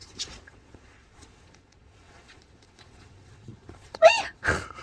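Calico cat pawing and swatting at a towel, with soft rustles and scratches, then about four seconds in a short high-pitched cry followed at once by a sharp breathy burst.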